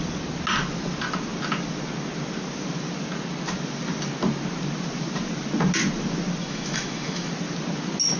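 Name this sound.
wrench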